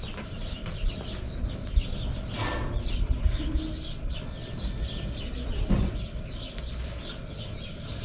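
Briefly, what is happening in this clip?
Many small birds chirping rapidly and continuously, over a low rumble.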